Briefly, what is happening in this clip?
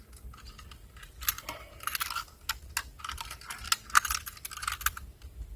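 A mesh fishing keepnet being gathered and handled.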